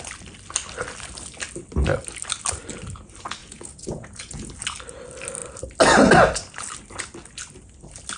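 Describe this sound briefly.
Eating sounds from mutton leg meat torn off the bone by hand and chewed: many short clicks of chewing and smacking.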